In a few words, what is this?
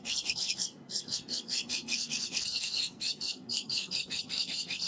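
myna chick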